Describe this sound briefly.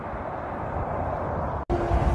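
Motorway traffic: articulated lorries passing on the carriageway, a steady rush of tyre and engine noise.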